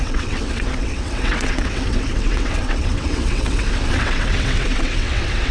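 Mountain bike riding along a dirt trail: wind rumbles on the microphone, the tyres hiss over the dirt and the bike rattles with scattered sharp clicks over bumps.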